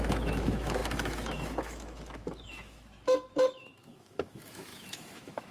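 A fading noisy background with a low hum, then two quick toots of a horn about a third of a second apart, a little past halfway, followed by a few light clicks.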